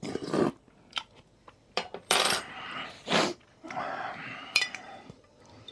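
Slurping ramen noodle soup off a spoon, three loud slurps about a second apart, with sharp clinks of the spoon against the bowl in between.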